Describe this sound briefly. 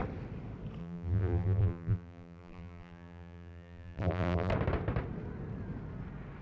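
Fireworks exploding overhead.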